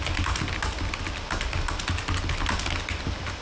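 Typing on a computer keyboard: a quick, uneven run of keystroke clicks, with a low steady hum underneath.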